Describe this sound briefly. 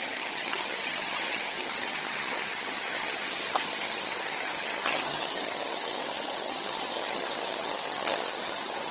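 Minnehaha Creek rushing over shallow rapids, a steady even water noise, with a few faint clicks here and there.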